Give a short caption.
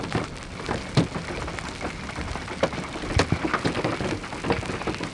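Rain and hail hitting a pickup truck, heard from inside the cab: a steady patter broken by irregular sharp cracks of single hailstones.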